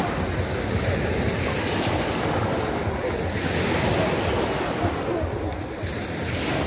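Small sea waves breaking and washing up over a shelly sand beach, with wind buffeting the microphone.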